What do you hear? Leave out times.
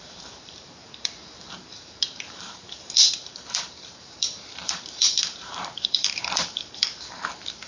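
Hinged aluminum grapefruit corer being pushed into and twisted in a half grapefruit: scattered sharp clicks and juicy crunches of the blades cutting through the fruit. A few isolated clicks come first.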